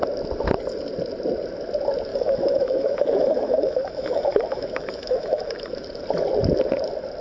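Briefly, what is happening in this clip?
Ocean surf heard from underwater.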